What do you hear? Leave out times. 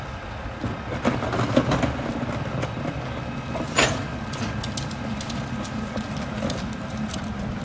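Rear-loader garbage truck's engine running steadily, with several sharp bangs of plastic wheeled trash carts being handled and tipped into the hopper.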